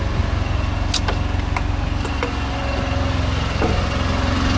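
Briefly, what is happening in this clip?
Truck engine idling with a steady low drone, with a few sharp clicks and knocks from handling the cab door and fittings.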